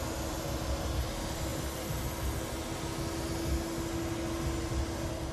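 Crankshaft grinder grinding a big-end journal of a Willys Jeep crankshaft to 40 thou undersize to clean up scored journals: a steady hiss of the grinding wheel over a steady hum. The hum cuts off near the end and the hiss drops away just after.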